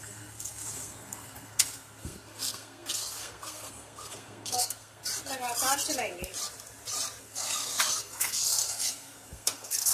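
A stainless-steel ladle stirring and scraping through thick masala gravy in a kadai, mixing in whisked curd, with a few sharp clinks of metal on the pan.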